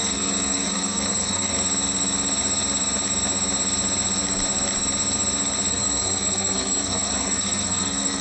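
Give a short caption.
Quadcopter's four brushless outrunner motors (Suppo 2212 1200kv) spinning 8x4.5 GemFan propellers, recorded by a camera mounted directly on the frame: a loud, steady buzz with a high whine.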